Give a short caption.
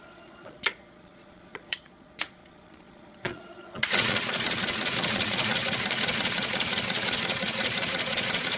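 Two-axis brush tufting machine running steadily as it punches bristle tufts into a wooden brush block.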